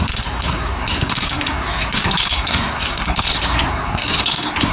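Socket ratchet clicking in repeated back-strokes, a burst of clicks about once a second, as it works a rusted tie rod end nut loose.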